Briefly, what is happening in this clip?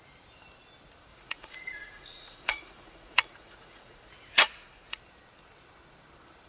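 Cheap shotgun misfiring: sharp clicks as the trigger is pulled and the shell fails to go off, repeated several times.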